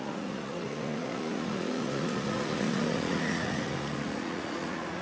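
A motor vehicle engine running nearby with a steady low hum, getting louder about one and a half to three and a half seconds in and then easing off.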